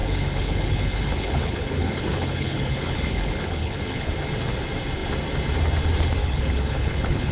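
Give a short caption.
Interior noise of a bus driving through town streets: the engine's low rumble swells and eases as it pulls away and slows, under a steady faint high whine.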